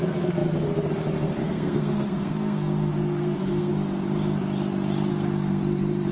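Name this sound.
motorcycle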